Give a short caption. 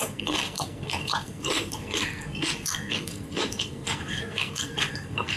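Close-miked biting and chewing of raw vegetables (cucumber, tomato and carrot sticks).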